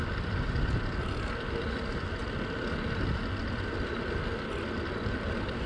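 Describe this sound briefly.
A vehicle's engine and road noise with a steady low rumble, running evenly and unbroken.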